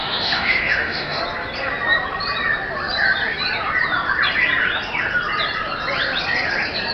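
Many white-rumped shamas (murai batu) singing at once, a dense overlapping chorus of whistles and chirps that runs without a break.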